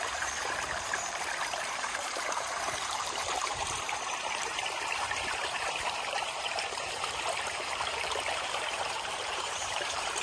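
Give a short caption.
Shallow creek trickling steadily over rocks and pebbles.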